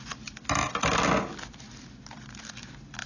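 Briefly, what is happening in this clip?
Thin black plastic comic polybag being cut and torn open, with crinkling and small clicks throughout. Three loud rips of the plastic.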